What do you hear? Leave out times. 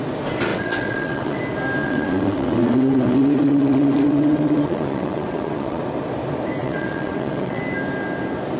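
KiHa 110 series diesel railcar running along the line, heard from inside the passenger cabin: a steady rumble of engine and wheels on rail.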